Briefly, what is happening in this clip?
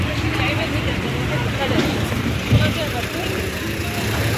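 Street ambience: car engines running on the road alongside, with people's voices and an occasional knock.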